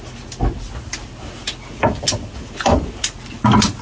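Sharp knocks and bangs of calf feeding in a wooden barn, from a plastic feed bucket and the calves' wooden stall boards: about five sudden strikes, the loudest near three and three-and-a-half seconds in, with lighter ticks between.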